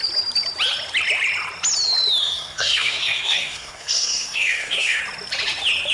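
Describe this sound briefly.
Bali myna singing without a break: fast runs of chattering notes, harsh squawks and short whistles.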